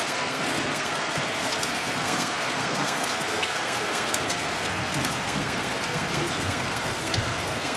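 Heavy rain falling steadily: an even hiss, with scattered small ticks of drops striking close by.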